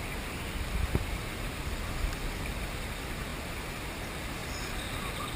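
Shallow river water rushing over a riffle around a kayak, a faint steady sound, with one light knock about a second in.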